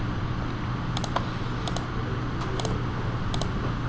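Computer mouse clicks: four quick double ticks, each a button press and release, less than a second apart, over a faint steady low hum.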